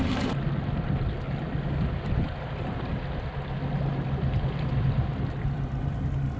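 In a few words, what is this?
boat motor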